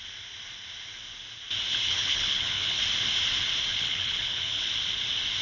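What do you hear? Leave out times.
Steady wind and road noise of a Honda SH150 scooter ride picked up by a helmet-mounted camera, with tyres hissing on wet pavement.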